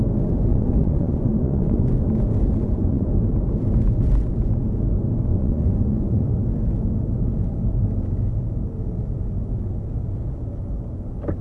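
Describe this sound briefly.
Steady low road and tyre rumble from a moving Hyundai Kona Hybrid.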